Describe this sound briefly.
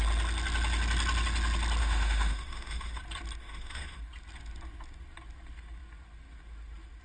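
Pickup truck driving on a dirt track, its engine pulling under throttle with wind buffeting the microphone.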